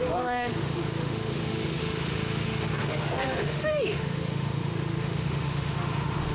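A few short, high-pitched voices, about half a second in, near the middle and near the end, over a steady low hum.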